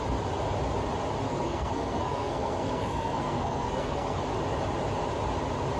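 Steady running noise inside a Siemens C651 MRT carriage in motion: wheels on the rails and the car body rumbling, with a few light knocks.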